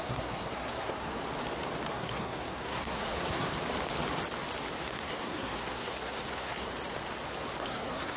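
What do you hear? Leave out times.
Steady rain falling on woodland.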